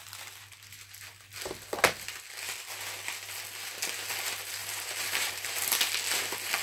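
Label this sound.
bubble wrap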